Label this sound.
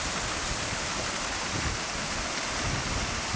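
waterfall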